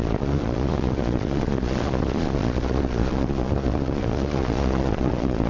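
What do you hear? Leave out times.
Steady wind buffeting the microphone over the road noise of a car driving at speed, heaviest in the low rumble.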